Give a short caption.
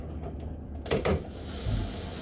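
Scattered metallic clicks, taps and knocks of hand tools and fittings on a Lockwood door closer being fitted to a door, over a low steady hum.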